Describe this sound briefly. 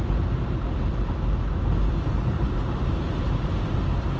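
Steady road and tyre rumble with engine noise, heard inside the cabin of a car driving at highway speed.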